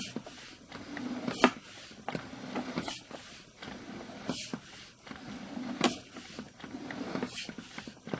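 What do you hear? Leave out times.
Sewer inspection camera's push cable being pulled back out of the line and fed onto its reel.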